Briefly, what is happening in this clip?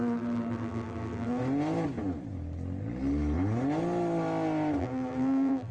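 Can-Am Maverick X3 side-by-side's turbocharged three-cylinder engine revving hard as it drives into deep mud.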